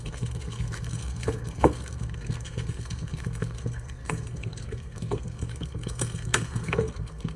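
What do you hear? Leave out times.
Wooden spoon stirring a thick, saucy meat stew in a pot, giving wet squelching with scattered sharp clicks as the spoon knocks the pot. A steady low hum runs underneath.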